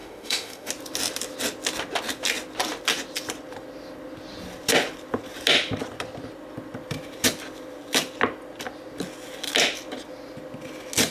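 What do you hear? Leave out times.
Kitchen knife slicing a carrot into rounds on a wooden cutting board.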